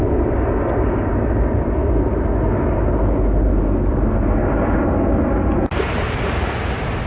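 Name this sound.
airplane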